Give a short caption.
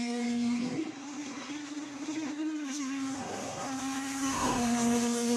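Fiat X1/9 hill-climb racer with a mid-mounted 2.0-litre Alfa Romeo 155 STW engine running at high revs as it climbs through a hairpin.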